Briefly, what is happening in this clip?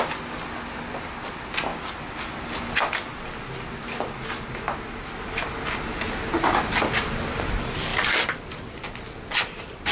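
Irregular rustling, crinkling and light knocks of handling.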